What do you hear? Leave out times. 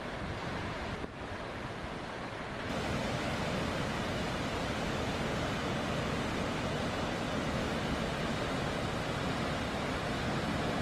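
White-water river rapids rushing in a steady roar of water.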